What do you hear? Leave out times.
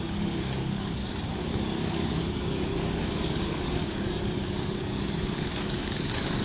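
Road traffic going by on a town street: motorbikes and cars passing.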